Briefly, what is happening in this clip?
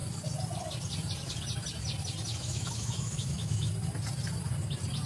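Wild birds trilling and chirping.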